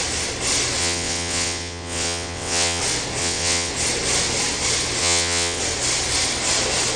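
RC drift car sliding on a tiled floor: a rasping scrape of its tyres on the tile that swells and fades about twice a second.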